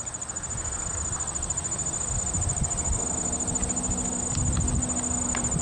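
A high, steady insect trill, rapidly pulsing, over a low rumble that swells about four and a half seconds in.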